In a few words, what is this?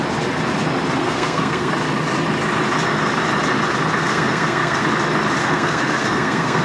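machine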